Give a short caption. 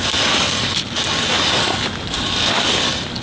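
Steel turf plug cutter being twisted and forced into very hard, compacted lawn soil.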